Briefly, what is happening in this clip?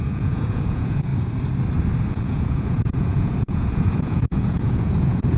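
A BMW K1200 motorcycle's inline-four engine running steadily as the bike is ridden, mixed with wind noise.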